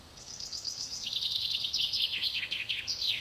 Приокский р-н, Нижний Новгород, Нижегородская обл., Россия - sol 1
Nizhegorodskaya oblast', Russia, 4 June 2016